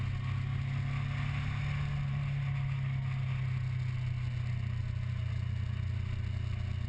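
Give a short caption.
On-board sound of a sport motorcycle's engine running under way. It pulls at steady revs.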